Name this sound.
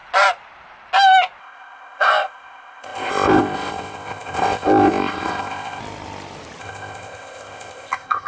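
animal calls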